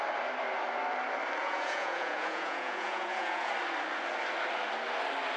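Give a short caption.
Several 360 sprint cars' V8 engines running together on a dirt oval, a dense, steady blend of overlapping engine notes that keep rising and falling in pitch.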